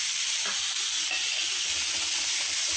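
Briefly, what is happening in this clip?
Chopped raw water chestnut pieces sizzling in hot butter and cumin in a wok. A wooden spatula stirs and scrapes them around the pan, giving scattered short scrapes and knocks over the steady frying hiss.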